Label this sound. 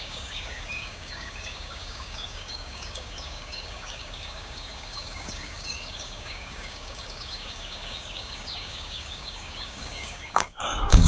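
forest ambience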